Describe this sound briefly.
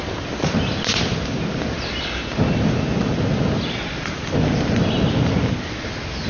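Split cedar sticks clicking and cracking as they are handled on a small kindling fire.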